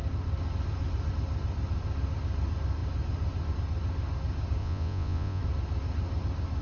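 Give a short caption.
Amtrak GE Genesis diesel locomotive idling while stopped: a steady low engine drone with a few constant hum tones above it.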